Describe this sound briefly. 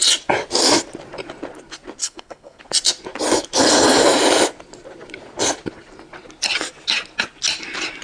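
Close-up eating sounds: noodles slurped and chewed, in irregular bursts of clicks and wet noises.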